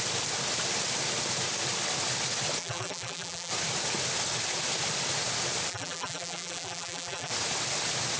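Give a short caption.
Steady rush of water flowing along an irrigation channel and out through a culvert, an even noise with no breaks.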